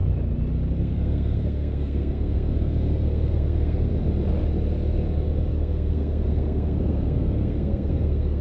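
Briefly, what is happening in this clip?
A 2011 Polaris Sportsman 850 Touring ATV's parallel-twin engine running steadily while riding, close to the on-board camera.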